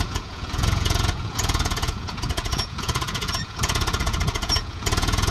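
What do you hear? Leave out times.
Swaraj 744 XT tractor's three-cylinder diesel engine working under load as the tractor tries to drive out of soft sand with its wheels dug in. The engine is uneven.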